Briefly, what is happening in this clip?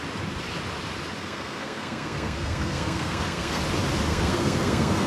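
Sea waves and wind.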